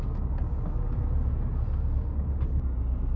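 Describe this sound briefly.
Steady low rumble of a charter fishing boat's engine running, with water and wind noise and a few faint clicks.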